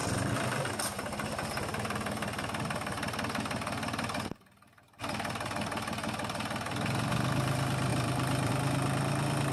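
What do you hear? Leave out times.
Compact diesel tractor engine running with a steady clatter while it drags a log on a chain.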